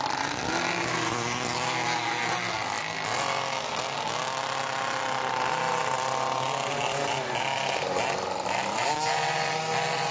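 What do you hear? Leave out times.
Small two-stroke pocket mini bike engines buzzing, their pitch rising and falling over and over as the riders rev and ease off through the corners.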